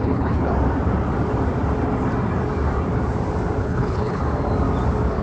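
Outdoor ambience: a steady low rumble with a faint steady hum.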